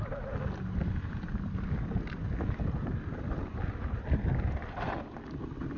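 Mountain bike riding fast down dirt singletrack: wind buffeting the microphone over a steady tyre rumble, with quick ticks and rattles from the bike over the trail and a brief louder scrape about four and a half seconds in.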